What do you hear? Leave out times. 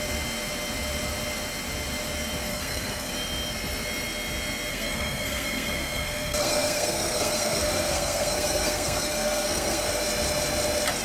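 Wabeco D6000 metal lathe running and turning a spinning steel disc, a steady machine whine with several high tones over cutting noise.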